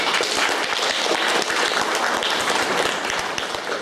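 Audience applauding, starting suddenly with many hands clapping at once.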